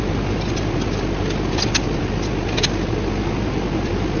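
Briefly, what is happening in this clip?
Steady low rumble, with scattered light clicks and scrapes from copper winding wires being pulled out of an electric motor's stator.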